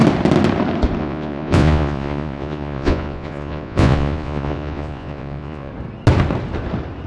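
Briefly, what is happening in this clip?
Aerial firework shells bursting.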